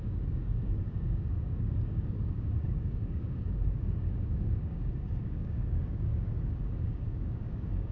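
Steady low rumble of a car driving on a paved road, heard from inside the cabin: road and engine noise.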